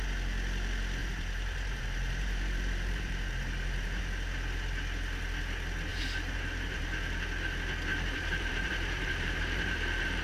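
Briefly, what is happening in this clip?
Robinson R22 helicopter's four-cylinder Lycoming piston engine running steadily during start-up, heard from inside the cockpit.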